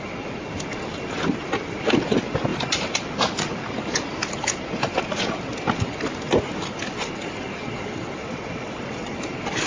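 Small fire of damp leaves, twigs and toilet paper crackling as it catches: scattered sharp pops and snaps for several seconds, then a soft rushing noise builds near the end.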